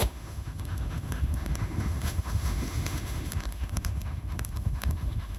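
Wood fire burning in a small metal camping stove: scattered sharp crackles and pops over a low rumble.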